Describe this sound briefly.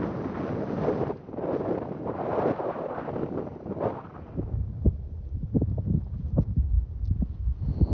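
Wind gusting over the microphone, swelling and easing.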